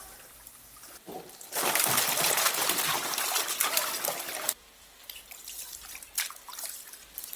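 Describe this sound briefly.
Water splashing and sloshing as a long-handled net is worked through a tank of live fish and lifted out.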